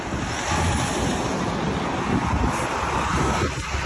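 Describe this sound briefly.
Passing highway traffic.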